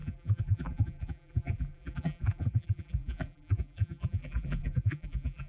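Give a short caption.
Typing on a computer keyboard.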